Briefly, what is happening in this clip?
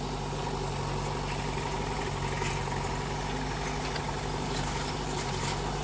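Diesel engines of a JCB 3DX backhoe loader and a John Deere tractor running steadily.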